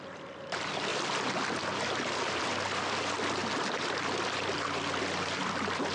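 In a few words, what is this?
river water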